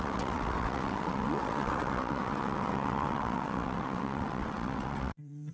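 Steady road traffic noise, a continuous outdoor hum of passing cars, that cuts off suddenly near the end.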